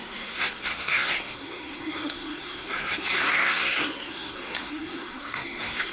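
Hand preparation of dọc mùng (giant taro) stalks being peeled and trimmed: scattered light clicks and snaps, with one longer rustling scrape about three seconds in.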